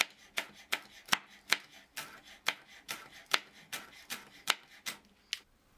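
Chef's knife chopping green onion on a cutting board: about fourteen sharp, even knocks of the blade hitting the board, roughly two and a half a second, stopping shortly before the end.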